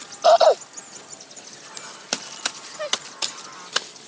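Hand hoe chopping into dry soil: five sharp strikes in the second half, roughly two or three a second. Near the start, a short loud call falling in pitch is the loudest sound.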